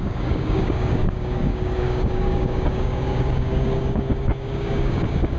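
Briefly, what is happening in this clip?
Wind buffeting a helmet-mounted microphone on a moving motorbike, with the Suzuki GSX-R 1000's inline-four engine humming underneath at steady cruising revs, its pitch rising and falling a little.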